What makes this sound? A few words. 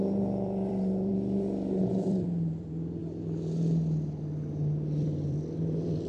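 motorboat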